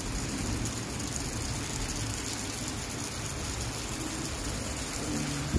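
Steady rain falling, an even hiss with a low rumble underneath. Near the end comes a brief low hum and a sharp thump.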